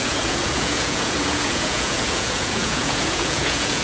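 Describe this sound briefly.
Steady rushing background noise, even and unbroken, with no distinct clicks or knocks.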